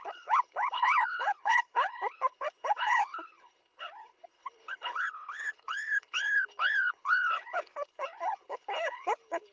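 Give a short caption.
Puppy whimpering and crying.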